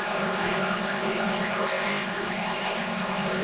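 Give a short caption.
DJI Mavic 2 Pro quadcopter hovering, its propellers giving a steady hum: a low drone with several higher tones stacked above it, about 70 dB close by.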